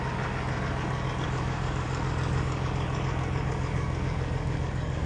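Kenworth W900 semi-truck's diesel engine idling steadily, an even low hum with no change in speed.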